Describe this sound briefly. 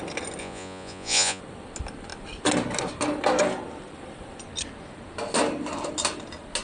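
Small metallic clicks and clinks of spanners working the bolt and nut of a stainless-steel clamp on an RO membrane housing end cap as it is loosened.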